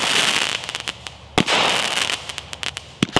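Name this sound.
firework cake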